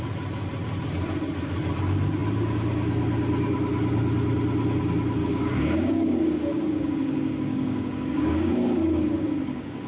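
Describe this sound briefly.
Boat engine running steadily, heard from on board the moving boat.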